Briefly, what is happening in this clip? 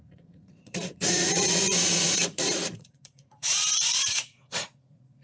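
Handheld power drill boring small holes into a carved wooden lure body, run in short bursts.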